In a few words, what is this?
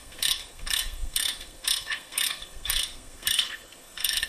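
ratchet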